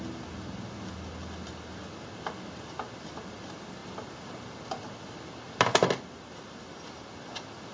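Small metal clicks and scrapes of a screwdriver backing out the screws on the metal engine cover of a Wright gas-powered reciprocating saw. There is a louder short rattling clatter about five and a half seconds in.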